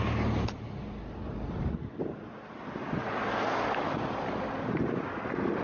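Engine of a tour coach idling close by as a steady low drone, which cuts off abruptly with a click under a second in. After that come wind on the microphone and roadway traffic noise, with a few light knocks.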